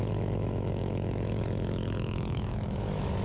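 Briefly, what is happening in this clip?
Mini bike engine at full throttle, accelerating hard from a stop.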